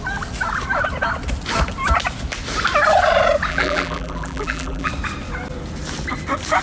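Tom turkey gobbling repeatedly in short bursts, the loudest and longest gobble about three seconds in.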